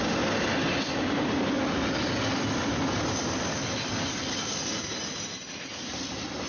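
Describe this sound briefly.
A train's cars rolling past steadily on the rails, with a high wheel squeal over the rumble and clickety-clack of the wheels.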